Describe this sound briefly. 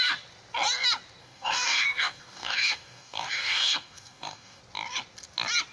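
Pig squealing in distress while two dogs bite and hold it down.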